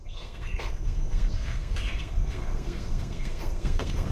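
Hands handling a cardboard box and peeling tape off it, giving light clicks and rustles, the sharpest near the end. Birds chirp in the background over a steady low rumble and a faint steady high whine.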